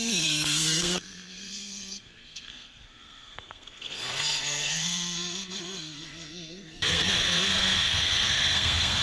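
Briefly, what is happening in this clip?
Yamaha YZ125 single-cylinder two-stroke motocross engine running and revving as the bike sets off and rides away, its pitch stepping and wavering.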